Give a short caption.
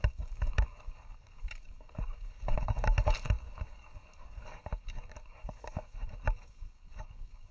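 Irregular footsteps on a rocky, brushy trail: crunches and knocks of feet on loose stones, with brief scrapes of brush a couple of times.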